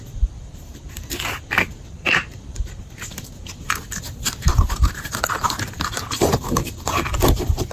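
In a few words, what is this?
slime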